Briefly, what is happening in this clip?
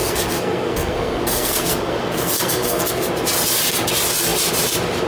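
Bristle paintbrush scrubbing paint across a stretched canvas in clusters of quick scratchy strokes, over a faint steady low hum.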